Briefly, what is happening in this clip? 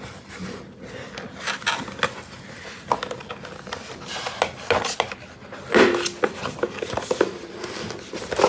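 Hands handling a hard plastic toy pet carrier, making irregular clicks and knocks as its parts and clear dome cover are fitted. Crinkling of plastic packaging is mixed in.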